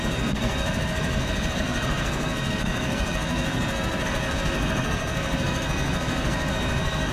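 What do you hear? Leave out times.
Bell helicopter's engine and rotor heard from inside the cabin in level flight.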